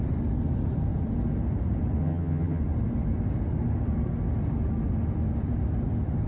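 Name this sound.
jet engine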